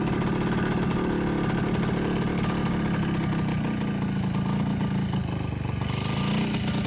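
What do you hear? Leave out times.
Ultralight aircraft's small engine running steadily on its carburettor just repaired.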